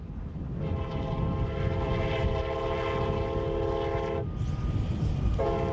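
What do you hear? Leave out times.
CSX diesel locomotive's air horn blowing as the freight train approaches: a long blast, a short one.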